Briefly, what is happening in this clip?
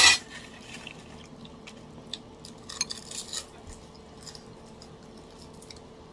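Metal spoon and chopsticks clinking and scraping against a bowl while eating.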